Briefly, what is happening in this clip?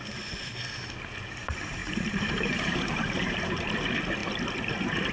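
Scuba diver breathing through a regulator, heard underwater.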